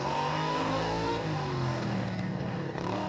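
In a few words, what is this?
kart engine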